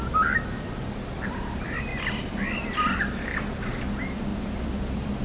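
A bird calling: a short loud chirp just under half a second in, then a run of quick, sliding chirps and warbled notes for about three seconds.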